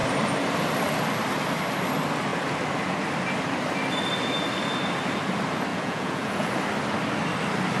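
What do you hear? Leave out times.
Dense rush-hour road traffic: a steady wash of engine and tyre noise from many vehicles.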